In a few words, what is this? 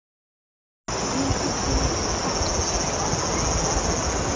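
cicadas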